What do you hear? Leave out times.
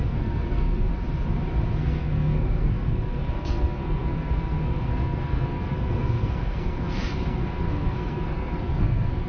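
TTC Flexity streetcar running on its rails: a steady low rumble with a constant electric motor whine, and a few brief high squeaks from the wheels and track.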